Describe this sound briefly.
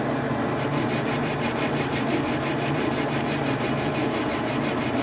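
Metal lathe running while a boring bar takes light skim cuts of about fifteen thousandths inside the bore of a steel part, to bring an out-of-round bore back round.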